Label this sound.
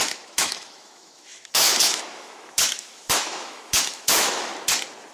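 fireworks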